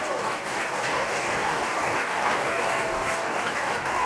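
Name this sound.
applause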